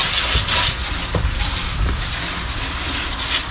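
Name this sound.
scrub brush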